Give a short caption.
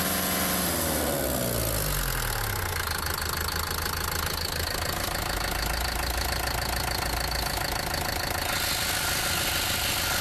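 2004 Mercedes MBE 904 4.3-litre four-cylinder diesel engine running.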